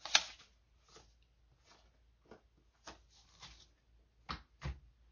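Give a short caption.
Paper prop-money bills being handled: scattered short rustles and flicks of the bills.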